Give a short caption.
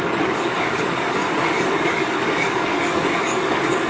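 Metal lathe running, a steel wheel ring turning against the cutting tool.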